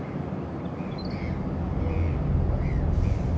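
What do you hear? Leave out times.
Outdoor ambience.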